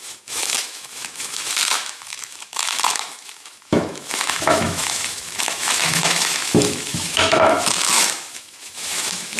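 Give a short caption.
Plastic bubble wrap crinkling and tearing as hands pull it apart and peel it off, in irregular spells with a few short pauses.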